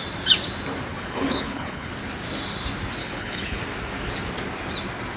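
Small birds chirping, short high calls about once a second, over a steady outdoor background hiss.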